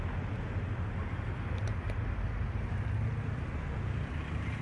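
City street ambience: a steady noise of road traffic with a low rumble, and two faint clicks about two seconds in.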